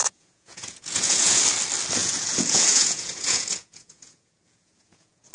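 Clear plastic shopping bag crinkling and rustling as it is handled, for about three seconds starting about a second in, after a single short click.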